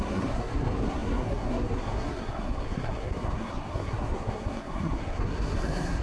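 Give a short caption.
Kawasaki Versys motorcycle cruising on the open road: steady wind noise on the microphone mixed with engine and tyre noise, loud and unbroken.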